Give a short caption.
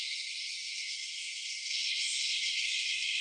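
Small birds chirping and trilling, a continuous mix of varied short calls and rapid trills.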